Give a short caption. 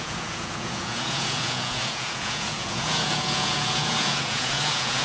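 Engines of parked utility trucks idling.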